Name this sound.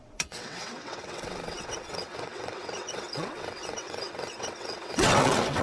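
film projector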